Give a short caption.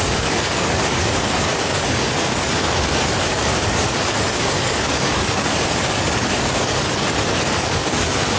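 Yōrō Falls waterfall: a loud, steady rush of falling water.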